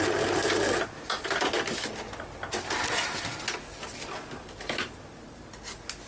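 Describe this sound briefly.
Electric sewing machine stitching paper pages into an envelope journal signature.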